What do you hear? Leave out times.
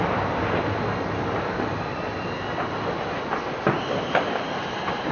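Continuous rumbling outdoor noise with scattered sharp pops and a couple of brief high squeals.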